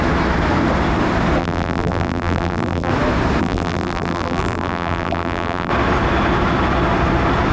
Sound effects > Other
AMBPubl Cinematis FieldRecording TunnelAmbience Distant
A moderate city ambience near a tunnel with traffic layers and distant tunnel resonance. Recorded with a Zoom H1. --- The big Year-End Holiday discount is here. Get my entire discography at 90% off. Enjoy — and have fun!
ambience, bike, car, city, distant, environmental, field-recording, layers, people, resonance, street, traffic, tunnel, urban